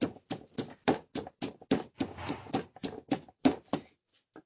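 Wooden pestle pounding chillies and garlic in a clay mortar, crushing them to a paste, at about four to five strikes a second; the pounding stops about four seconds in.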